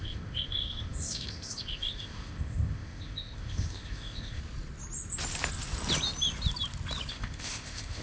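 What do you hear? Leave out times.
Small birds chirping and singing, scattered short high calls, over a steady low rumble.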